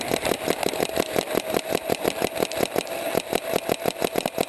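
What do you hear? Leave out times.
Paintball marker firing rapidly.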